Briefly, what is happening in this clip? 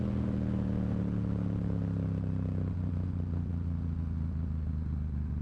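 Yamaha XSR700's parallel-twin engine cruising steadily through a Two Brothers SR1 stainless slip-on exhaust run without its power-tip insert, a deep, even exhaust note.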